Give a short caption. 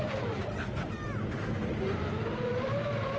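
Toyota HiAce rally van's engine working through a turn: its pitch dips as it slows.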